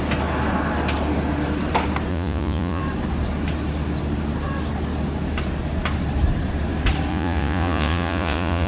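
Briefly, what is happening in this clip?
Steady hum of a Bombardier CRJ1000's rear-mounted jet engines as it rolls along the runway after landing, with a few short bird calls and scattered sharp clicks over it.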